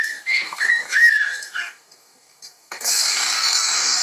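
A few high, wavering squeaks in the first two seconds, then a short lull, then a steady loud sizzle starting suddenly about three seconds in: chopped pumpkin frying in hot oil in a kadai.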